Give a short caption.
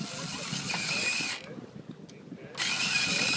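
Sailboat sheet winch being cranked with a winch handle, its pawls ratcheting in a rapid run of clicks as the sheet is trimmed in for a close reach.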